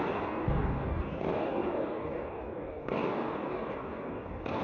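Tennis balls struck by rackets in a practice rally on an indoor court: four sharp hits about a second and a half apart, each ringing on in the hall's echo.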